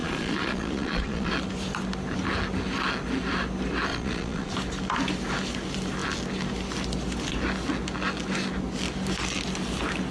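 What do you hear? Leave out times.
Biting into and chewing a packed cornstarch brick: a long run of crunching, crackling bites.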